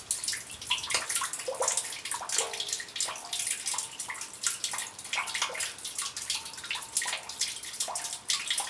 a lazy trickle dribbling from a water hose into a drain, making a nice metallic sounds in the reservoir.
Poznan, Poland, 19 June 2014, 14:34